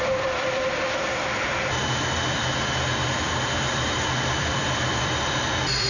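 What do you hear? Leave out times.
Su-25's twin turbojet engines heard from inside the cockpit: a steady roar with a high turbine whine.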